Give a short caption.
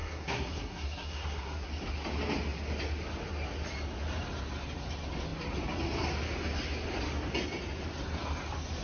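Open-top hopper cars of a freight rock train rolling past close by: a steady low rumble, with the wheels knocking and clacking over the rail joints.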